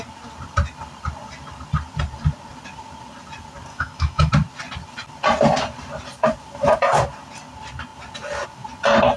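Scattered soft clicks, taps and rustles of hands and kitchen handling, over a faint steady hum. There are louder bursts of handling noise about five and a half and seven seconds in, and the loudest knock comes near the end.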